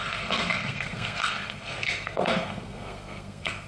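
A picture frame being handled and lifted off a stack of books: a brief rustle, then several light knocks and clicks, the loudest about two and a half seconds in.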